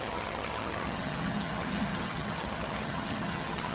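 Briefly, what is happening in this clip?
Steady rain falling on surfaces.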